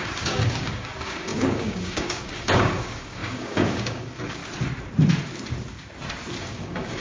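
Paper ballots being sorted by hand on a table: paper rustling and flicking as sheets are picked up and dropped onto piles, with a sharp slap about two and a half seconds in.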